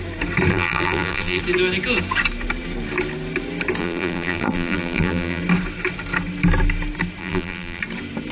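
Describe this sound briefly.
Sharp clicks and knocks of a racing car's safety-harness buckles and belts being fastened and adjusted around the driver, heard over a steady low rumble and voices.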